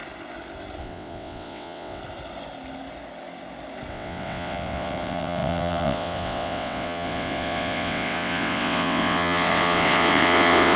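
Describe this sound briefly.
Honda MTX 125R two-stroke single-cylinder trail bike accelerating through the gears.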